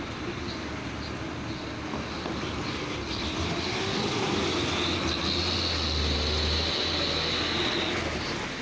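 Heavy truck driving slowly past at close range through mud and standing water. Its engine rumble grows louder midway as it passes, and a high steady squeal is heard over the middle of the pass.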